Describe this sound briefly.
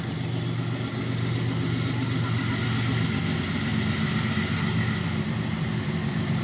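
WDG4G diesel locomotive's 16-cylinder two-stroke EMD engine running hard under full acceleration as it passes.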